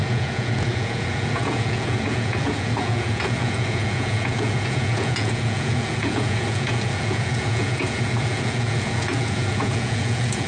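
Chopped garlic sizzling in oil in a small nonstick frying pan, with scattered crackles and the scrape and tap of a wooden spatula stirring it, over a steady low hum.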